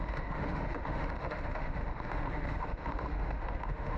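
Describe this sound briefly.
Traxxas Slash 2WD RC truck with a Velineon brushless motor driving fast over rough street paving, heard from a camera mounted on its body: a loud rattling rumble of tyres and chassis with a faint motor whine.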